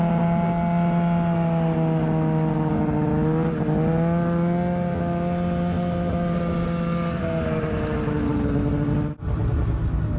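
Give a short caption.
Snowmobile engine running hard.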